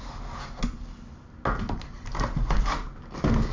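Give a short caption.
Cardboard handling: the flaps of a cardboard shipping case rustling as it is opened, and sealed hobby boxes being lifted out and set down in a stack, with about six sharp knocks as they land.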